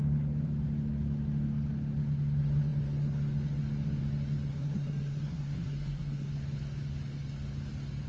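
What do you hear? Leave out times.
A motor vehicle's engine running, a steady low hum that slowly fades.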